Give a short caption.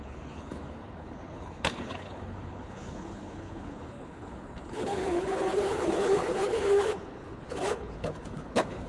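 Skateboard on pavement: wheels rolling.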